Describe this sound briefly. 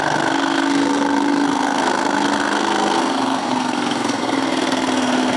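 John Deere 6x4 Gator utility vehicle's engine running as it plows snow, its pitch rising and falling with the load.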